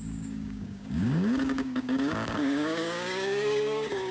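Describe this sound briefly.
High-revving supercar engines echoing off a road tunnel: an engine note holds.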